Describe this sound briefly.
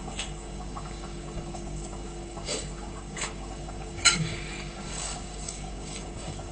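Metal cutlery tossing a chopped vegetable salad in a ceramic bowl: irregular clinks and scrapes of metal against the bowl, a few sharper than the rest, over a faint steady hum.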